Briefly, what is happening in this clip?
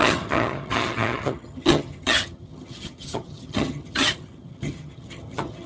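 Hand trowel scraping and scooping wet cement mortar off a board and slapping it onto a concrete ceiling, in irregular strokes with sharp knocks.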